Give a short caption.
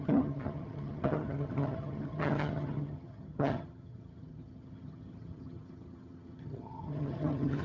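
Indesit IDC8T3 condenser tumble dryer running, a steady motor hum under irregular knocks as the load tumbles and strikes the drum.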